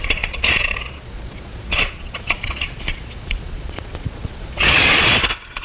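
Dishes clinking and knocking together as they are washed at a sink, then, a little over four and a half seconds in, a pile of china plates crashes to the floor and shatters, the loudest sound, cutting off sharply.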